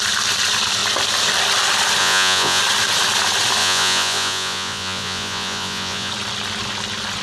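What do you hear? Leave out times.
Whole fish frying in hot oil in a pan.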